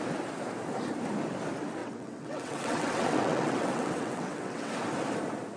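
Ocean surf washing up a sandy beach: a steady rush of breaking water that swells to its loudest about three seconds in, then eases off.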